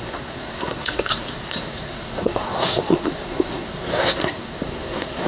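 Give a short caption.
Close-miked mouth sounds of a person eating fried egg and Indomie Mi Goreng stir-fried instant noodles: wet chewing clicks.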